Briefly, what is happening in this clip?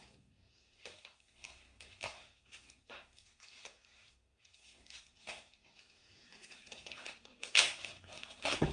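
Packaging being opened by hand.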